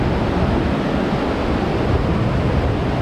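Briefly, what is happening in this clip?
Waterfall rushing: a loud, steady roar of falling water.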